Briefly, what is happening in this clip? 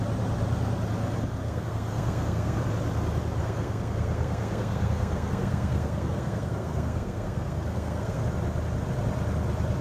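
1987 Ford F250's 5.0-litre V8 gas engine idling steadily, heard close up at the open engine bay.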